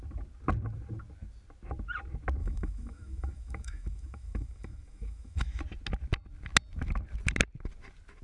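Water slapping and lapping against the side of a small fishing skiff, over a low rumble of wind on the microphone, with many sharp knocks and splashes, thickest in the second half.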